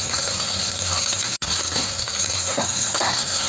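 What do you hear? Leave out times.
Chopped tomatoes, cumin and green chillies sizzling in hot ghee in a coated kadhai, with a steady hiss.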